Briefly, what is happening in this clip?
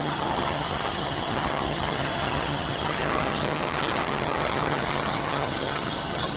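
Walkera V400D-02 electric RC helicopter's 380 main motor and rotor spooling up.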